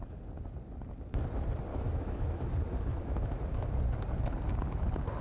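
Model train running along the track, heard from a camera riding on it: a steady low rumble with light clicks, getting louder about a second in.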